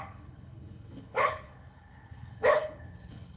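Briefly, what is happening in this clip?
A dog barking.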